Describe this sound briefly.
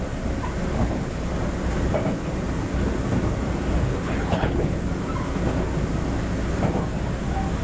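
Running noise heard inside a TRA TEMU1000 Taroko Express tilting electric train car at speed: a steady low rumble of wheels on rail, with irregular clicks and knocks from the running gear.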